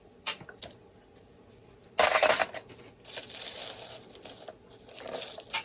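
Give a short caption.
Small glass pieces and a metal tool handled on a paper-covered work surface.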